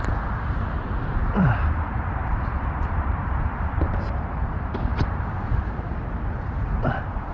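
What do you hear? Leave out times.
Steady low rumbling background noise picked up by a head-mounted action camera's microphone outdoors.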